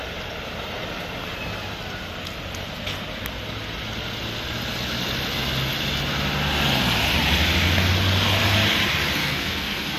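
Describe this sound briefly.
Diesel engine of a heavy Renault fire-service rescue truck with a crane, pulling away and driving off with no siren.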